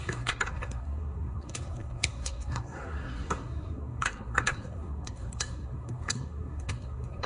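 Scattered sharp clicks and light taps, about a dozen at uneven intervals, over a steady low hum.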